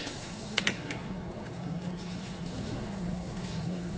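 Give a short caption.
Light knocks and clatter of metal perforated baking trays as baked cruffins are lifted and set down, about eight sharp knocks in all, over a steady low kitchen hum.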